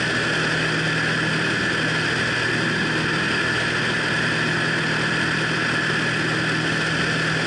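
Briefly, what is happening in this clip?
Single-engine light aircraft's piston engine and propeller running steadily in flight, with wind rushing past a wing-mounted camera. The drone holds an even pitch throughout.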